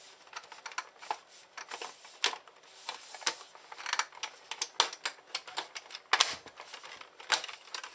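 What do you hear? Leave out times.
Irregular plastic clicks and clacks of a Sky+ HD receiver's plastic outer cover being handled and pressed onto its clip tabs, with several sharper knocks among them.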